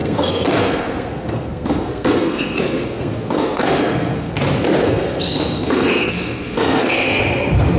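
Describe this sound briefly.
Squash rally.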